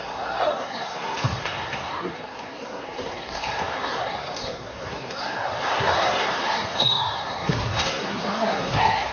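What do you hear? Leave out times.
Basketball game in a gym.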